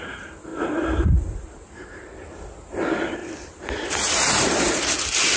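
Footsteps through dry leaf litter and twigs on a forest floor: a few soft steps with a dull thump, then louder, denser rustling and crunching from about four seconds in.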